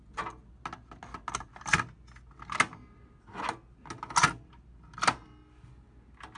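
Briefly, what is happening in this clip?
Sharp plastic clicks and clacks of a Kenwood KX-77CW double cassette deck being worked by hand: the eject, cassette door and transport keys snapping as a tape is loaded.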